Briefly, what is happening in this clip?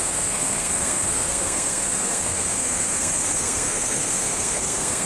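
Cicadas shrilling: a steady high-pitched drone, over a soft even rush.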